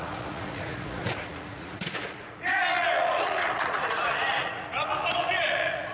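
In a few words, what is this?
players shouting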